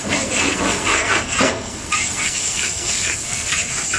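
Metal wok spatula scraping and tossing fried noodles around a wok in quick, repeated strokes.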